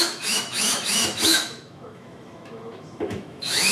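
Cordless drill-driver backing out a wall oven's frame screw. It runs in about four short trigger bursts, goes quiet, then makes a longer run near the end whose whine rises as the motor spins up.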